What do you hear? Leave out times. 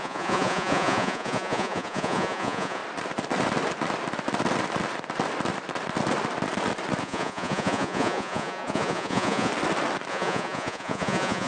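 A long string of firecrackers going off on the street: a loud, dense, unbroken rattle of bangs that never pauses.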